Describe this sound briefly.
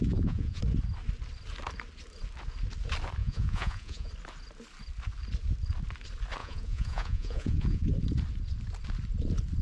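Footsteps of a walker on a dry, dusty dirt trail: a steady run of short crunching steps, with a low rumble underneath that swells and fades.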